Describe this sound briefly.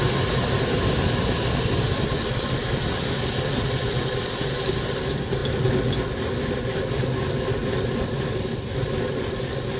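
Wind rushing over a bike-mounted camera's microphone.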